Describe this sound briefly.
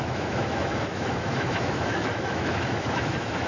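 Lorain 80-J cable shovel working, heard from inside its cab: its Caterpillar diesel engine runs steadily under the rattle and clatter of its machinery.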